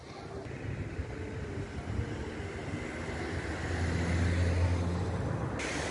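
Road traffic on a busy city avenue: a steady rumble of passing vehicles, with one engine's low drone swelling and loudest about four to five seconds in as it goes by.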